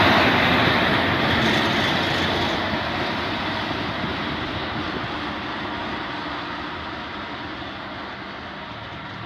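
A rail maintenance truck running past close by on the track: its noise is loudest at the start and fades steadily as it moves away down the line.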